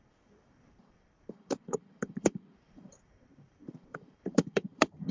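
Sharp clicks of computer keyboard keys and a mouse in two quick runs of typing, the first about one and a half seconds in and the second near the end.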